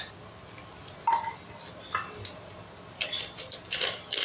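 Metal ladle and plastic spatula clinking and tapping against a metal mixing pot: one sharp clink about a second in, then a run of quick light knocks and scrapes near the end.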